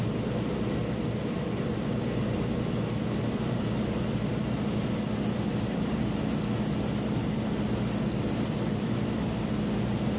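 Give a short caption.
Kidder 886 Centraflex central-impression flexographic printing press running, film web moving through its rollers: a loud, steady mechanical drone with a strong low hum under a wide, even hiss.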